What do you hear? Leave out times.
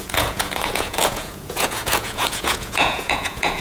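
Kitchen knife cutting through the crisp baked crust of a deep-dish pizza.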